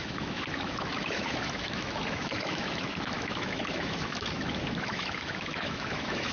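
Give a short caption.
Kayak paddling on calm lake water: the paddle blades dip and pull through the water, with steady splashing, drips and small sharp water clicks and a few louder splashes.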